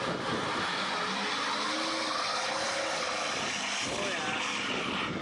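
Ford 6.4 L Power Stroke twin-turbo V8 diesel pickup, on an aftermarket tune with a relocated exhaust, pulling away under hard throttle: a loud, steady rushing roar with the revs gliding up and down a couple of times.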